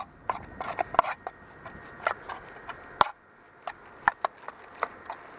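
A metal utensil clinking and scraping against the inside of a metal canteen cup as noodles are stirred, in irregular sharp clicks.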